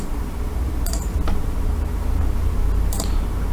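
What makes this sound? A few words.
computer mouse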